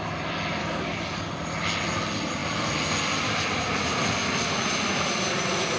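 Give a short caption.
Airbus A330-300 twin-jet climbing away after takeoff, a steady distant jet rumble.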